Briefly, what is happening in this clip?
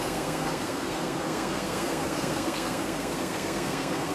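Glass bottle frosting production line machinery running.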